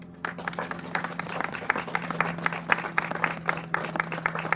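A small group of people applauding, many hands clapping irregularly, beginning about a third of a second in.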